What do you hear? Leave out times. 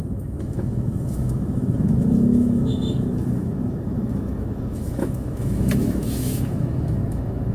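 Car driving slowly in traffic: a steady low rumble of engine and road noise, with a few faint, irregular clicks.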